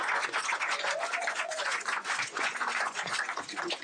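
A small crowd applauding with dense, irregular hand claps, and a voice or two calling out among them.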